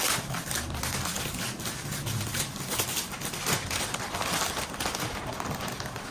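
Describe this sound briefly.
Cardboard and wrapping of a parcel being handled and unwrapped by hand: irregular crinkling and rustling with small knocks.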